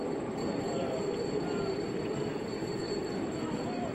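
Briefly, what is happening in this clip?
Steady din of a large procession moving along a street: a continuous mix of many voices and movement.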